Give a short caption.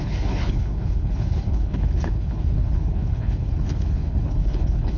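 Steady low rumble of a vehicle's interior.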